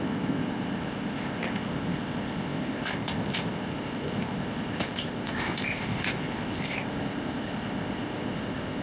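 Sharp metallic clicks and rattles of a steel tape measure being handled and its blade pulled out: a few quick clicks about two and a half seconds in, then a louder cluster a couple of seconds later, over a steady low hum.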